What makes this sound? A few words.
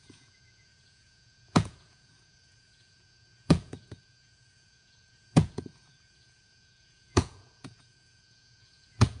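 chopping tool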